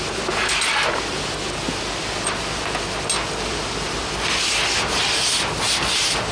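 Fishing gear being handled at a plastic seat box: the tackle drawer slides shut, then hands rub and scrape over the box and a pole section. There is a click a little after two and a half seconds in, a run of scraping strokes in the middle, and a sharp click near the end.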